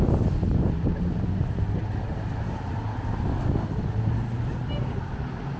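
Road traffic passing close by: car engines and tyres making a steady low hum, with indistinct voices of people nearby.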